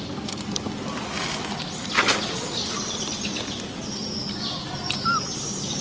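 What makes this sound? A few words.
bird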